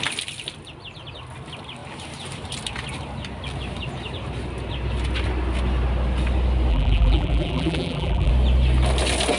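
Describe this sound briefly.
Outdoor ambience.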